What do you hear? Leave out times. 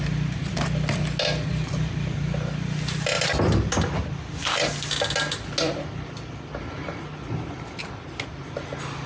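Needle-nose pliers and the steel parts of an automatic 4x4 locking hub being worked apart: scattered light metal clicks and clinks, with a few brief scraping rattles as parts slide.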